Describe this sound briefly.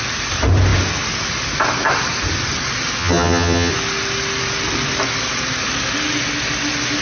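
Chicken, onion and garlic sizzling steadily in a hot frying pan after a splash of water has gone in.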